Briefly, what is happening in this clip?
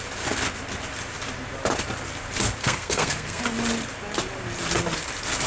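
Pigeons cooing repeatedly in the background, in short low calls. Frequent sharp clicks and knocks of items being handled at a shop counter.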